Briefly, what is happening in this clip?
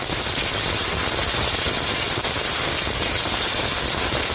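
Heavy rain falling steadily on pavement and on an umbrella overhead, a dense, even patter of drops.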